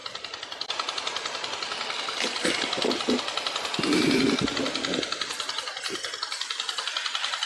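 A fast, even rattle of many sharp pops or beats that grows gradually louder, with faint voices mixed in.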